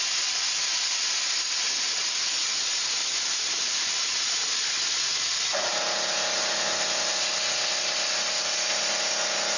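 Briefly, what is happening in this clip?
Plasma cutter cutting aluminium sheet, a steady loud hiss of the air jet and arc.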